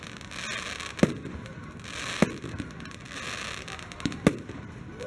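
Aerial firework shells bursting one after another, about five sharp bangs roughly a second apart, with a hissing crackle between them.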